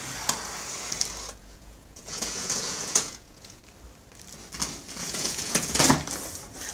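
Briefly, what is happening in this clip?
Plastic stretch wrap crinkling and tearing as it is slit with a utility knife and pulled off a cardboard box, in irregular bursts with short pauses.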